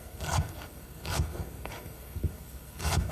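A felting needle stabbing through alpaca wool into a foam pad: a few separate soft pokes, unevenly spaced about a second apart, with the foam heard as the needle goes in.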